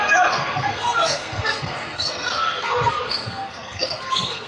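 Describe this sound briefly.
Basketball dribbled on a hardwood gym floor, irregular thumps heard under the murmur of a crowd's voices in a large, echoing gym.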